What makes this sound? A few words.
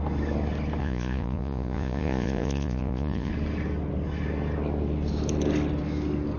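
fishing reel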